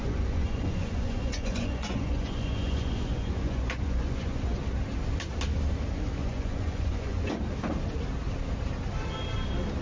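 Street food stall ambience: a steady low rumble with scattered sharp clicks and taps of steel utensils at the dosa griddles, about eight in all.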